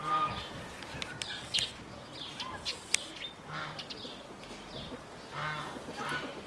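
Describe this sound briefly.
Domestic fowl calling off and on.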